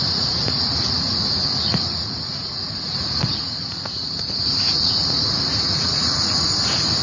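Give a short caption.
Steady, high-pitched chorus of several insects singing at once.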